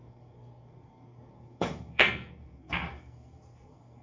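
A soft pool shot: the cue tip strikes the cue ball a little under two seconds in, quickly followed by a louder click of the cue ball hitting the object ball, then a duller knock less than a second later.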